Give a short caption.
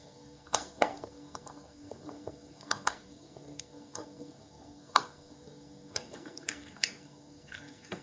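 Drill bit in a wooden hand-held handle twisted by hand against the rivet of a diecast toy car's base, giving faint, irregular clicks and scrapes of steel on the rivet's metal as the rivet head is drilled out without a power drill.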